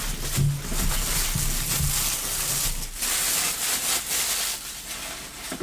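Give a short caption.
Plastic shrink wrap being torn and pulled off a cardboard box, crinkling and crackling with many small snaps.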